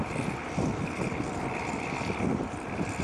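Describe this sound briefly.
Track Marshall crawler tractor's diesel engine running under load as it pulls a reversible plough through the soil, with a high whine over it that comes and goes.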